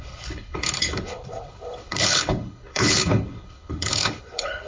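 Socket ratchet clicking in four short bursts about a second apart, being worked on a rear suspension bolt.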